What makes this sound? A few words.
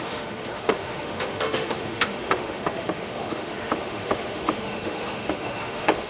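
cleaver chopping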